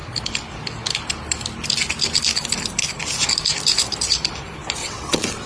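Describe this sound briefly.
A wooden popsicle stick stirring metallic powder into a liquid medium in a small plastic dish: faint, repeated scraping and light ticking against the dish.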